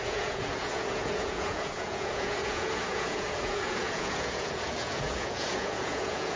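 Water spraying from a garden hose nozzle onto the underside of an open car hood, rinsing off soap and degreaser residue: a steady rushing spray of water on the painted sheet metal that starts suddenly at the beginning.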